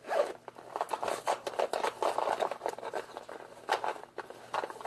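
Rummaging through a makeup bag: many quick clicks and knocks of makeup items against each other, with rustling. It cuts off suddenly at the end.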